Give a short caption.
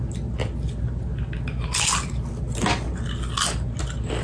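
Tortilla chips crunching as they are bitten and chewed.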